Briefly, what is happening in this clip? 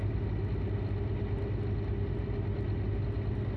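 Steady heavy engine noise as a tracked grapple yarder crawls slowly up onto a landing barge's deck.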